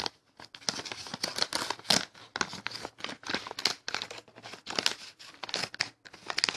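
Parcel wrapping crinkling and rustling in irregular bursts as it is handled and opened by hand.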